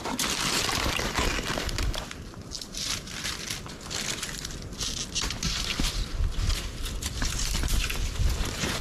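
Footsteps crunching through snow and brushing past branches, then rustling clothing and scattered snaps and clicks of sticks as a snare is taken down from its set.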